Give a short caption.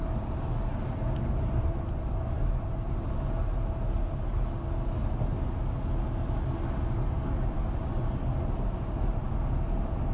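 Steady road noise inside the cabin of a car cruising at speed: a low tyre-and-engine rumble with a constant hum over it.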